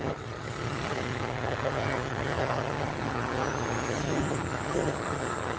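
Motorcycle engine running steadily while riding, with wind rushing over the microphone.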